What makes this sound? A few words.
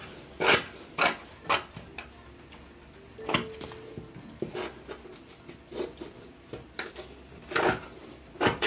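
scissors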